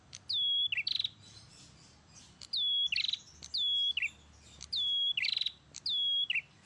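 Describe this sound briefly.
Ashy tailorbird (prenjak kepala merah) calls played as a bird-lure recording.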